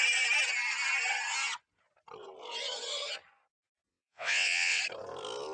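Wild boar calling in three bouts separated by short silences: one at the start lasting nearly two seconds, a quieter shorter one in the middle, and a loud one from about four and a half seconds in.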